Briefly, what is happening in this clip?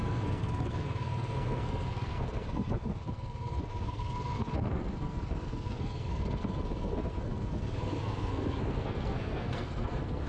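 Royal Enfield single-cylinder motorcycle ridden over a rough stony track: the engine runs steadily under continuous rattling and jolting from the surface.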